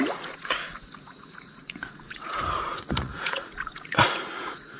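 Water sloshing and splashing beside a kayak as a hooked fish struggles at the surface, with a few sharp knocks against the hull, over a steady high hiss.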